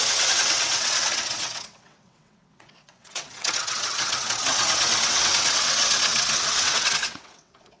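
Brother KH260 knitting machine carriage pushed across the needle bed, knitting punchcard jacquard rows: one pass ending about one and a half seconds in, a click in the short pause, then a second pass of about four seconds that stops near the end.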